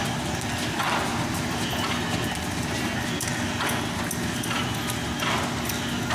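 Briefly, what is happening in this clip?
American Paint Horse walking on soft arena dirt: irregular muffled hoofbeats.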